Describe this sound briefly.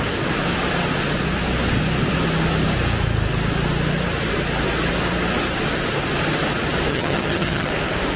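Heavy downpour: dense, steady rain noise throughout.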